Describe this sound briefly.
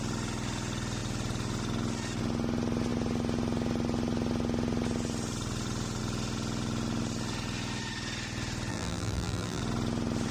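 Homemade table circular saw running steadily while ripping old waru (sea hibiscus) timber into boards. There are four long cutting passes, each a loud hissing rasp over the saw's steady hum, and the blade spins free in the short gaps between them.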